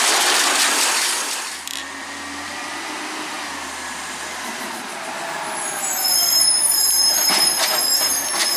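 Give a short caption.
Autocar ACX refuse truck with an Amrep automated side-loader arm working a recycling pickup: engine and hydraulics running loud while the arm grabs, lifts and dumps the cart, with the load clattering into the hopper.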